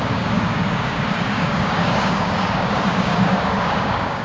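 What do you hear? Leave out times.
BLS regional train, an Re 420 electric locomotive with its coaches, running past with a steady rumble of wheels on rail.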